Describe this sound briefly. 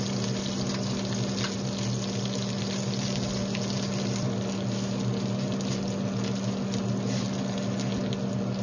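Pig feet sizzling as they fry in a stainless steel pot with chopped garlic and onion, with scrapes and clicks as they are turned by hand.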